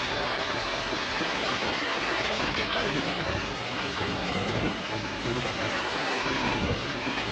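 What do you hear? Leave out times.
Small moorland stream running and splashing down between boulders.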